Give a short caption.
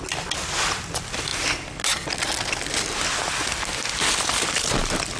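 Irregular crinkling and rustling of wrappers and gear being handled, broken by scattered sharp clicks and taps.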